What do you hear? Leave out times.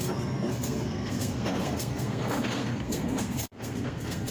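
Local passenger train running along the track, heard from on board: a steady low rumble and hum with scattered clicks and rattles.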